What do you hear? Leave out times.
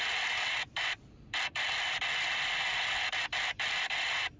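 Radio scanner hissing with static: a loud, even rush that cuts out abruptly several times and comes straight back.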